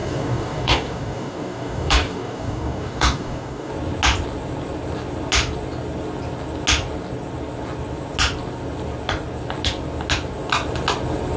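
Pressure flaking a knapped blade with a copper-tipped flaker: about a dozen sharp clicks as flakes pop off the edge, roughly one a second at first, then five in quicker succession near the end.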